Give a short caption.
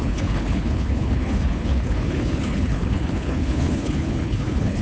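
Steady city street ambience: a low rumble of road traffic with wind buffeting the microphone.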